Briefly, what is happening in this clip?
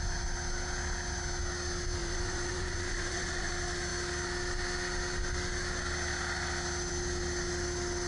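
Align T-Rex 500 electric RC helicopter spooling up.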